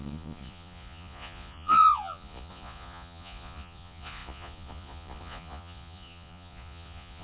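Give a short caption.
Forest ambience: a steady high insect drone over a low rumble, with scattered short, falling chirp-like animal calls.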